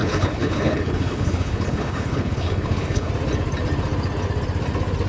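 Motor-driven sugarcane juice crusher running, its steel rollers, gears and belt-driven flywheels turning with a steady low mechanical rumble that starts suddenly.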